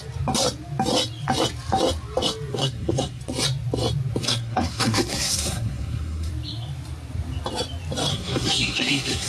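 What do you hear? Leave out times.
Wooden spatula scraping and knocking against the inside of an aluminium pot as food is scooped out.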